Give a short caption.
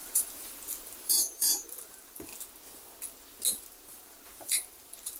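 Sharp clinks and taps of a hand knocking against a stainless steel plate while rice is mixed by hand.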